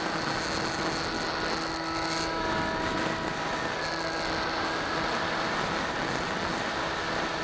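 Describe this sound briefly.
Electric motor and propeller of a Bixler 2 RC foam plane, heard from its onboard camera in flight: a steady whine whose pitch rises and falls several times with the throttle, over wind rush.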